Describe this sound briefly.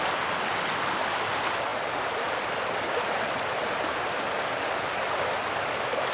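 Oil Creek flowing: a steady, even rush of water.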